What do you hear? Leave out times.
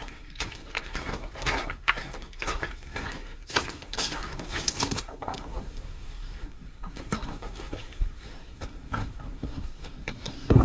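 Irregular scraping, shuffling and knocking of movement over brick and loose rubble inside a small brick oven chamber, with a low rumble underneath.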